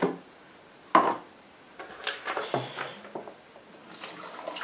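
Hollow plastic clunks and taps as the lid of a backpack sprayer's plastic tank is opened and a large plastic water bottle is handled. About four seconds in, water starts pouring from the bottle into the tank with a steady splashing.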